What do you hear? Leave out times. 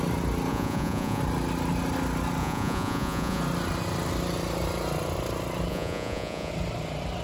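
An engine running steadily.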